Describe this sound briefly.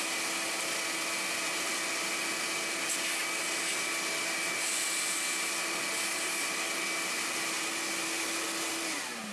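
Shop vacuum running with a steady whine, its nozzle held at the cutter of a CNC-converted mini milling machine to suck away chips.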